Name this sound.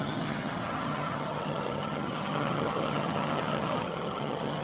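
propane torch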